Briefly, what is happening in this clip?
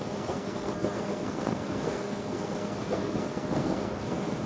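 Honda sport bike engine running at a steady highway cruise, its pitch holding constant, with wind rushing over the onboard microphone.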